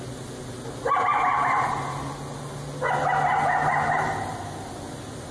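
Coyote calling twice, about two seconds apart. Each call starts abruptly and lasts about a second, and the second fades out more slowly.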